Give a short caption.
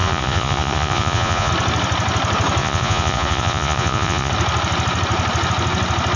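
Fuel-injected motorcycle engine idling steadily, with an even, rapid pulse.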